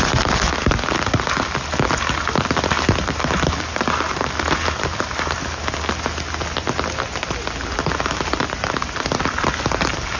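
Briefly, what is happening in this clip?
Rain falling steadily, with many individual drops ticking irregularly.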